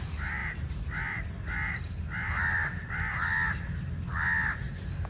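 Crows cawing, about seven short harsh caws in quick succession.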